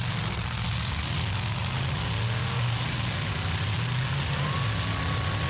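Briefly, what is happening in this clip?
Several demolition derby cars' engines running together in a loud, steady rumble, revving up and down, under a constant wash of noise.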